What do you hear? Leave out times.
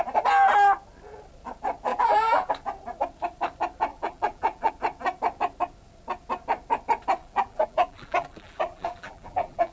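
Domestic chickens clucking in quick runs of short notes.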